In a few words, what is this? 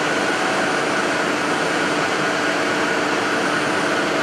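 factory machinery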